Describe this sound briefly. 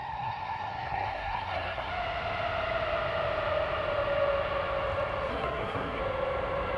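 C-5 Galaxy jet engines whining as they wind down after touchdown.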